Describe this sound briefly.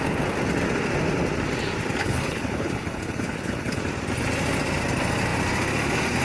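Motorcycle engine running, heard from the rider's helmet with wind rushing over the microphone.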